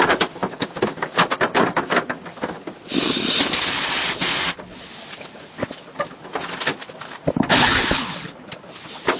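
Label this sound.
power drill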